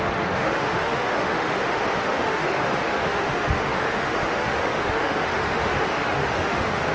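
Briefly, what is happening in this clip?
Mountain river rushing steadily, a constant even hiss of flowing water, with a few faint low bumps of wind on the microphone.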